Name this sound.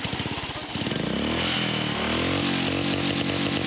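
motorcycle engine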